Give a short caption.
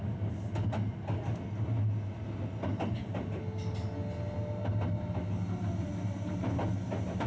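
Cab-less interior running sound of a Hankyu 1000 series EMU, with PMSM traction motors, under way. There is a steady rumble of wheels on rail, with irregular clicks and clatter as the bogies cross rail joints.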